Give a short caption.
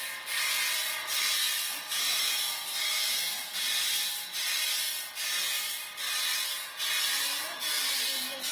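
Dried sunflower seeds pouring off a conveyor into a steel machine hopper.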